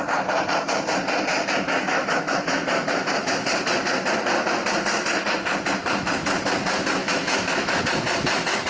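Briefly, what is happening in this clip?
GWR Castle class four-cylinder 4-6-0 steam locomotive Nunney Castle working hard on a climb, its exhaust beating in a fast, even rhythm.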